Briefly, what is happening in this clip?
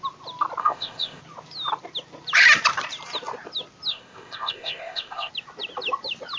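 Free-range native chickens clucking while they forage.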